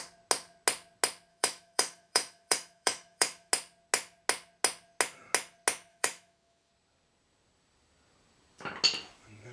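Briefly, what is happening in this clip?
Hammer striking a Torx bit to drive it into a drilled-out, heat-loosened broken exhaust stud in a motorcycle cylinder head, so the bit can grip the stud.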